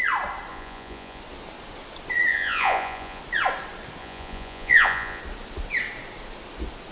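Elk mewing: about six short calls, roughly one a second, each a high note that slides sharply downward.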